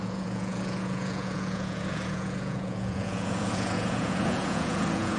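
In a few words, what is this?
hovercraft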